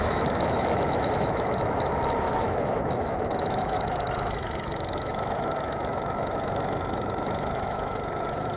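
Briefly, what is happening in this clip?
Go-kart engine running hard, heard from on board the moving kart.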